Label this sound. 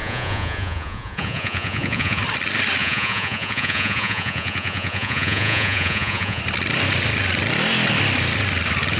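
motorcycle exhaust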